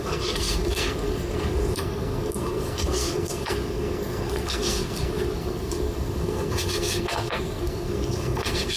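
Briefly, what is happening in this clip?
Knife slicing raw chicken breast on a plastic cutting board: scattered light taps and clicks as the blade meets the board.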